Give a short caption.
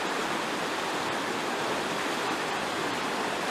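Fast-flowing river rushing over rocks and rapids, a steady continuous rush of water.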